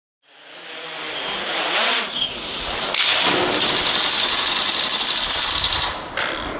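Loud, fast mechanical rattling and whirring that fades in, holds steady through the middle, and fades out near the end.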